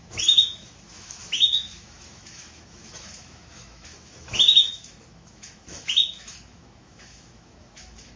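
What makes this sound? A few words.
canary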